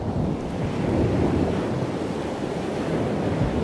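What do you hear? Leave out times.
Choppy sea water rushing and splashing past the hull of a moving boat, with wind buffeting the microphone.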